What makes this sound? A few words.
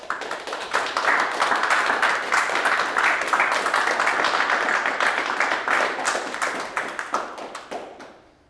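applause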